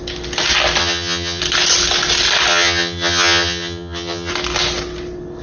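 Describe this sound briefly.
Plastic wrapper of a Magic.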